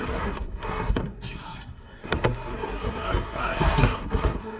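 Close-up sound of an RC scale rock crawler's electric motor and geartrain, a whine that rises and falls in pitch with the throttle. Sharp knocks come from the truck working over the course, a clear one about two and a half seconds in.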